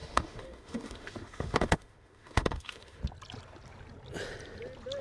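Lake water sloshing and splashing at the side of a boat as a muskellunge is held by the tail in the water, with a few sharp knocks about two seconds in.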